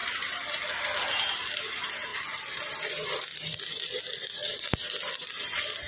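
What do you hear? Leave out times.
Stick (arc) welding on mild steel: a steady, dense frying crackle from the electrode arc.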